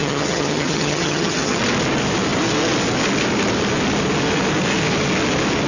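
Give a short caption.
A stream of sport motorcycles passing close by, many engines revving up and down at once in a loud, continuous overlapping drone.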